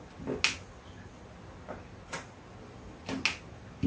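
A diamond painting pen picking up and pressing resin drills onto the canvas: a few faint, sharp clicks spaced irregularly, two of them close together near the end, over near silence.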